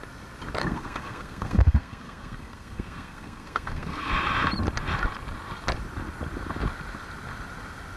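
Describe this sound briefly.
Motorcycle riding over a rough dirt track, its engine running under steady wind noise on the microphone.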